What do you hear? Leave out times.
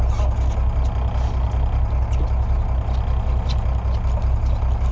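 Fishing boat's engine running steadily, a low, even throb.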